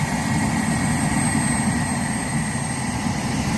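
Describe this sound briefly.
Small homemade jet turbine on a jet sled running steadily.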